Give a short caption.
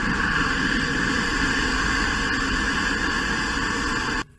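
Antares rocket's first-stage engines at liftoff, heard close to the pad as a loud, steady roar of rocket exhaust.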